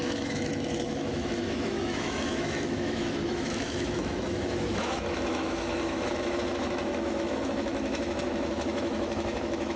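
Honda RC213V MotoGP bikes' V4 engines idling steadily at a loud, unchanging pitch.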